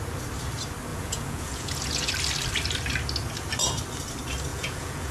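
Liquid poured into a pot of frying spice paste, crackling and sizzling, thickest midway, with one sharp knock a little under four seconds in.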